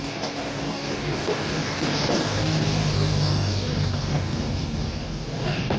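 Knocks and clicks of a CRT television's plastic cabinet being gripped and turned around by hand, the sharpest knock near the end, over a steady low drone.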